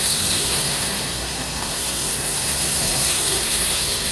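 Narrow-gauge steam locomotive venting steam with a loud hiss as it moves slowly. The hiss starts suddenly, eases about two seconds in, then swells again.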